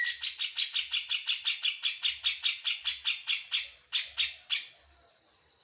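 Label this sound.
bulbul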